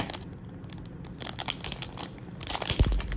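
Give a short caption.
Clear cellophane overwrap on a perfume box being picked at, torn open and peeled off: irregular crinkling and crackling.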